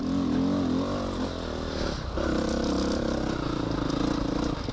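2009 KTM 250 XC-F dirt bike's single-cylinder four-stroke engine labouring up a steep dirt hill, its note wavering as it runs out of power. About two seconds in the engine note dips briefly, then jumps higher and holds steady.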